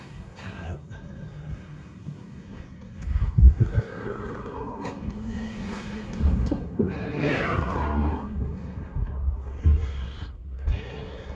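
Old wooden cupboard door creaking on its hinges as it is opened, giving two drawn-out falling squeals, with a thump about three and a half seconds in.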